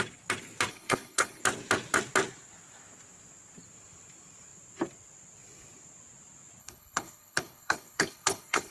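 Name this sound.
wood chopping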